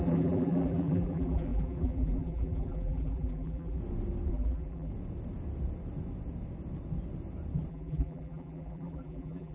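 Airbus A319 cabin noise during the landing rollout: a low rumble from the CFM56 engines and the wheels on the runway, loudest at first and fading as the airliner slows. A few light bumps come near the end.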